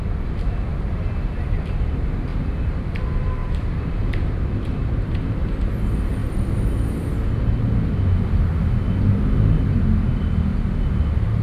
East-Gate, Hsinchu City - Traffic Noise
Traffic Noise, Sony PCM D50 + Soundman OKM II
Dong District, 東門圓環